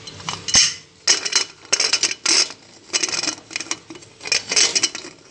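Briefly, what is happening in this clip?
Prestige Deluxe aluminium pressure cooker lid being set on and closed, making a run of metal clanks, scrapes and clicks.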